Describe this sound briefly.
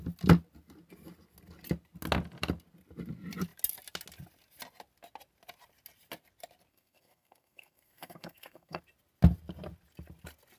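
Irregular clicks, scrapes and light knocks of a milk frother being worked apart by hand, its stainless steel housing, plastic base and wiring shifted and wriggled to free the circuit board.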